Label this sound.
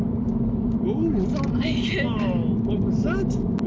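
car interior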